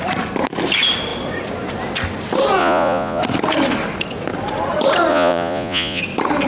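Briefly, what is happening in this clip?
Tennis rally.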